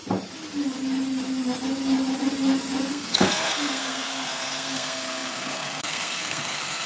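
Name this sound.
chainsaw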